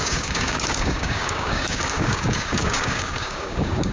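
Wind buffeting the microphone and tyres rumbling on a dirt singletrack as a mountain bike descends at speed, with rapid knocks and rattles from the bike over the bumps.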